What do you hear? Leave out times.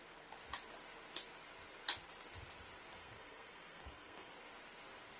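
Typing on a computer keyboard: irregular key clicks.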